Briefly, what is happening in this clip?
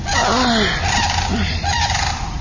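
Large birds honking.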